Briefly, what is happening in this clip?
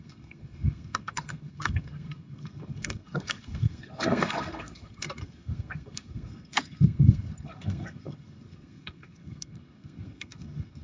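Water sloshing and lapping against a small fishing boat, with scattered light knocks and clicks.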